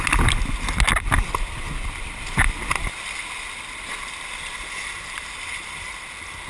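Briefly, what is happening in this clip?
Whitewater rapids rushing past an inflatable kayak, heard from a camera mounted on the boat.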